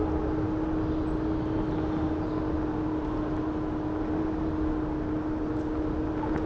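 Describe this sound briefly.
Electric scooter ride through city streets: a steady low rumble of wheels and air noise.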